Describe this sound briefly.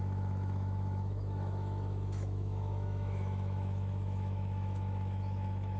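Cormidi C1500 tracked mini skid steer's engine running steadily as the machine drives a large hardwood log in its grapple over to a dump trailer.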